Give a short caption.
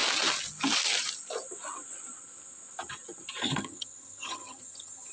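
Footsteps crunching through dry leaves and dead palm fronds.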